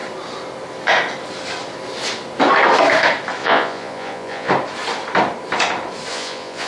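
Irregular clicks, knocks and short scraping noises as plastic spreaders are worked in to pry a molded vertical stabilizer out of its mold, with the loudest cluster of knocks about two and a half seconds in.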